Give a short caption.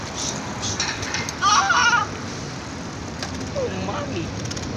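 Steady rushing noise of wind and road on the microphone of a moving phone during a bicycle ride.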